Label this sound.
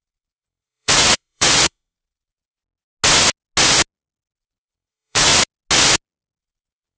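static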